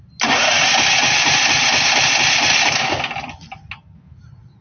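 Electric starter cranking a Firman H07552 portable generator's engine for about three seconds, on natural gas through a conversion kit. The engine does not catch and the cranking stops abruptly: a failed start.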